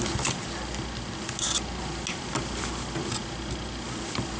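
Hobby knife prying a laptop's plastic hinge cover loose: scattered small, sharp plastic clicks and scrapes at irregular intervals.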